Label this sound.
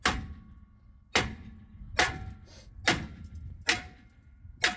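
hammer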